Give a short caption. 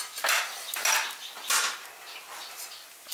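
Hands working at the housing of a Genie Professional garage door opener.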